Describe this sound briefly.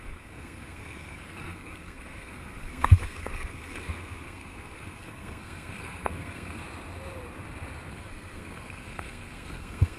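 Steady wind rumble on an action camera's microphone, with scattered sharp knocks and clicks.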